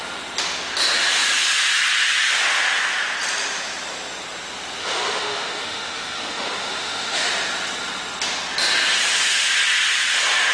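Worthington Simpson waterworks pumping engine running on compressed air instead of steam. Repeated loud hissing rushes of exhaust air, each lasting a second or two, come in time with the engine's strokes over a steady machine hum.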